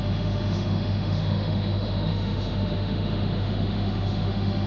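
Steady low hum with an even hiss behind it, unchanging throughout.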